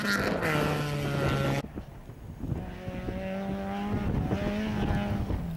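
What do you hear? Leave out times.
Small rally hatchbacks' petrol engines revving hard at full throttle on a gravel stage.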